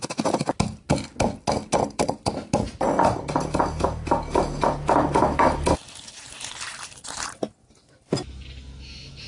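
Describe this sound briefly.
Wooden pestle grinding and pounding in an unglazed clay mortar. It comes in two loud spells, first a dense scraping grind.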